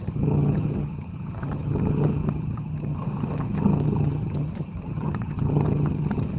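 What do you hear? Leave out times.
Cat purring continuously.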